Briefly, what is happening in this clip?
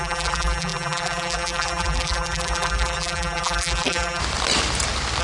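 Steady hiss of background noise.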